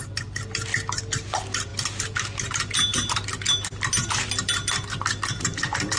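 A metal fork whisking a raw egg in a ceramic bowl, clinking quickly against the bowl's sides several times a second.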